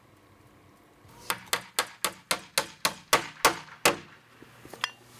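Hammer driving a nail with about ten quick, evenly spaced blows, roughly four a second, followed by two lighter taps.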